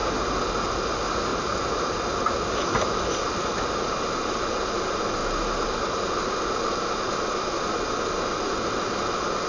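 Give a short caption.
Steady hiss of a car driving on a snow-covered road, heard from inside the cabin: engine, tyres and air noise, with a few light clicks.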